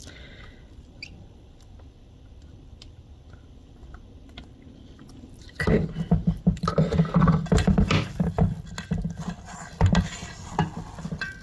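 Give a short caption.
Spoon and silicone spatula mashing and stirring a thick, pasty vegan cheese mixture in a stainless steel bowl: wet squishing and scraping with sharp clicks of metal on the bowl.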